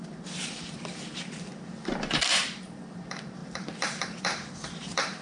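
Hands handling fabric and vegan-leather pieces on a tabletop: a soft rustle about two and a half seconds in, then a few light clicks and taps, over a steady low hum.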